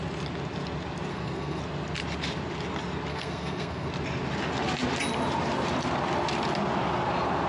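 Road traffic: a motor vehicle's engine running steadily nearby, swelling for a couple of seconds about halfway through as a vehicle passes. A few light clicks sit over it.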